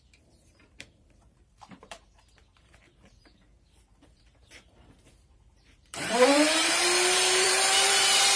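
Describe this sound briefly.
Scattered light clicks and knocks of the tool being handled.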